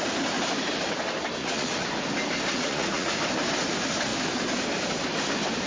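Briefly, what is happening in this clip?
Freight cars of a manifest train rolling past at speed: the steady, loud noise of steel wheels running on the rails.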